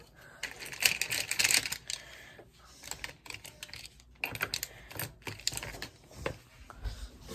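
Quick, irregular tapping and clicking close to the microphone, like typing, with a few duller knocks in the second half.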